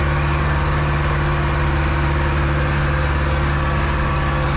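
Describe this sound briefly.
Zetor 7245 tractor's four-cylinder diesel engine running at steady revs while pulling a wheat trailer, heard from inside the cab.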